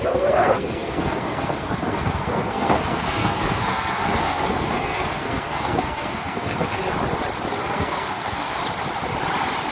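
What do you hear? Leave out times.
Choppy sea water washing against a concrete jetty and its pilings, a steady rushing wash, with wind rumbling on the microphone.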